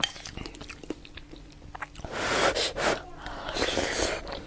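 Close-miked eating of tomato and egg over rice: chewing and lip-smacking clicks, then two longer breathy noises about halfway through and near the end as a spoonful is taken in.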